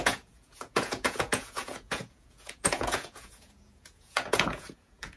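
Tarot cards being handled and dealt from the deck onto a cloth-covered table: irregular short card flicks and light slaps in small clusters, with brief pauses between.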